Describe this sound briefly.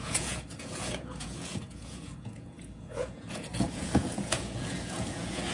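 Close-miked eating sounds: irregular chewing with small clicks and rustles, with a few sharper clicks as the plastic fork and paper plates are handled.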